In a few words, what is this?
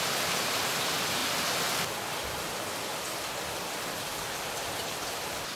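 rain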